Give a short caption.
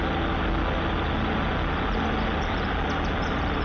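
Cessna 182A's six-cylinder Continental O-470 engine and propeller running steadily in cruise flight, with a constant rush of air.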